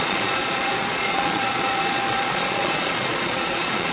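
Steady whir and hiss of a running Mazak Integrex 400-III ST CNC turning center and other shop machinery, with several steady high whining tones over the noise.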